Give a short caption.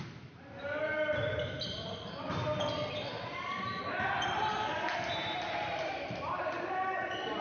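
Volleyball rally in an echoing gym.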